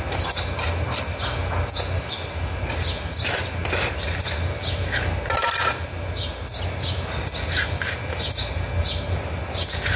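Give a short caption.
Small birds chirping over and over in short, sharp, downward-sliding chirps, over a steady low hum.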